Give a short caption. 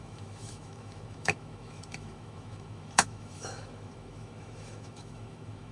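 Semi truck's diesel engine idling, a steady low hum.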